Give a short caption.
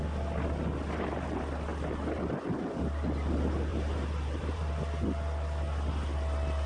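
Wind buffeting the microphone.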